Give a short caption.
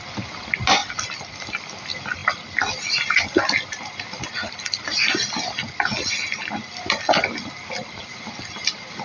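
Thick curry simmering in a nonstick pan.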